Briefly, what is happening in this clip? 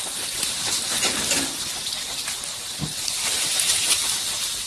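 Egg frying in hot oil in a wok.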